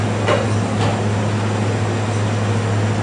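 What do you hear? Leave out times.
Scattered sharp metallic clicks and clinks of scissors and a knife working on a stainless-steel table while crocodile hide is cut away.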